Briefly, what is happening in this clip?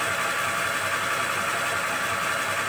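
Starter motor of a Morris Minor Traveller cranking its A-series engine without it firing, to build oil pressure before the first start.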